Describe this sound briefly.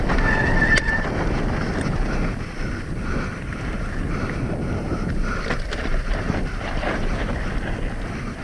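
Wind buffeting the microphone over the rattle, clicks and knocks of a hardtail mountain bike riding down rocky, loose ground.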